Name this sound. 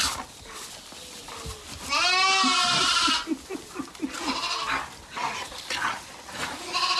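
lamb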